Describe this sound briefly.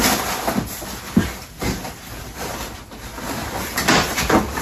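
Dress-up costumes and fabric rustling as they are handled and stuffed into a plastic storage tub, with irregular knocks and clicks.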